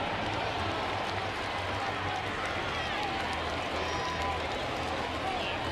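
Ballpark crowd noise: a steady din of many voices from the stands, with scattered voices faintly picked out.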